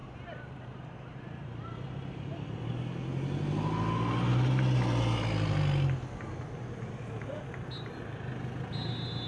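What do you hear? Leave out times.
A motor vehicle passing.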